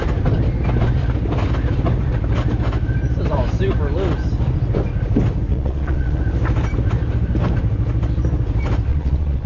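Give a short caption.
Side-by-side UTV engine running steadily at low speed while the machine crawls over a rocky, rutted trail. Scattered knocks and clatter come from the tyres and chassis working over the rocks.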